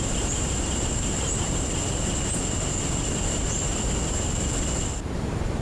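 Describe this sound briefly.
Insects trilling steadily at a high pitch over a constant hiss.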